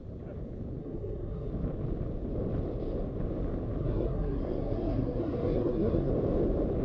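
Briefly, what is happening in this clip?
Wind rushing over a helmet-mounted camera's microphone, with the hiss of skis on snow, as a skier gathers speed downhill.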